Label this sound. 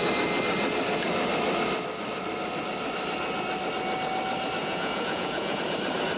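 helicopter engine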